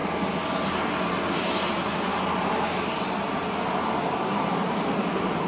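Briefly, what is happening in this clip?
Boeing 747-8 airliner making a steady high whine over a broad rush of jet noise while a tug pushes it back.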